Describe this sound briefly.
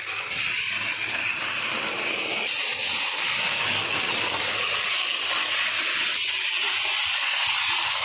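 Hornby OO-gauge model Class 37 locomotive running on track: a steady whirring hiss from its small electric motor and its wheels on the rails.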